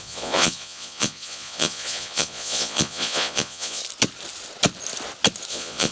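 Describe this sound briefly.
Hand ice chisel chopping a hole in pond ice.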